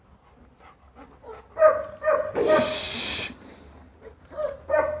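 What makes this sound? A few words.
dog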